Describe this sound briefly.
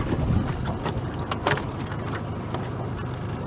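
A small boat's motor running low and steady, with scattered knocks and clicks and wind on the microphone.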